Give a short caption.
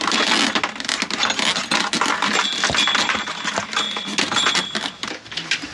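Hands working with tools, metal fittings and plastic hose under a van.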